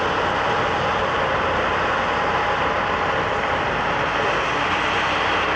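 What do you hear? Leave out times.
Dump truck's diesel engine running while its raised bed tips out a load of dirt and rocks, with the sliding load making a steady rushing noise.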